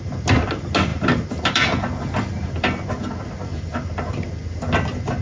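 Small metallic clicks and taps of screws being started by hand into an aluminum skid plate under a car. They come in a scattered cluster in the first couple of seconds, then a few more near the end.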